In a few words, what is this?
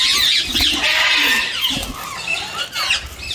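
parakeet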